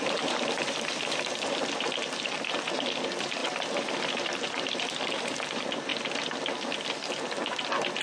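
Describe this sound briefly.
Food deep-frying in hot oil.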